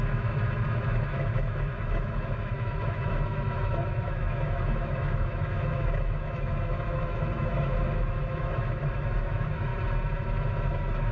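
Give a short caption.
Honda Pioneer 700-4 side-by-side's single-cylinder engine running steadily under way, its pitch rising and falling a little with speed. Tyres crunch over loose gravel underneath.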